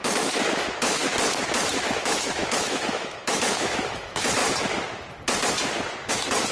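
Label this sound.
gunfire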